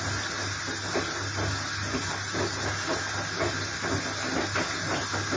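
Whirlpool FSCR90425 front-loading washing machine in its rinse cycle. The drum turns while wet laundry tumbles and rinse water sloshes in irregular splashes over a steady low hum. The splashing stops near the end.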